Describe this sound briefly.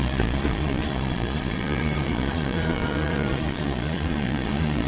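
Empty steel coal hopper cars of a freight train rolling past at speed.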